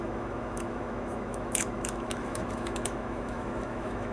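Light, scattered clicks and taps of a gloved hand and a small tool handling a phone flex cable on a work mat, over a steady low hum.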